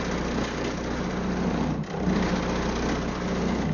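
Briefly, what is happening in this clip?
Pullmax reciprocating metal-shaping machine running steadily and faintly with thumbnail shrinking dies, its ram working a sheet-metal panel to shrink the metal.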